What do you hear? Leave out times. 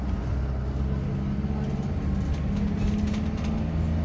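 Minibus engine and road noise heard from inside the cabin, a steady low drone with a slight rise and fall in engine pitch as it climbs a winding road.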